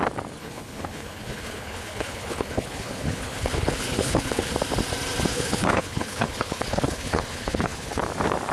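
Honda Transalp V-twin motorcycle riding along a road, its engine running under wind buffeting the microphone, with many short thumps and gusts.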